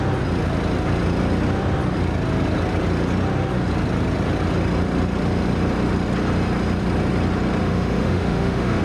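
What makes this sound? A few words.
engine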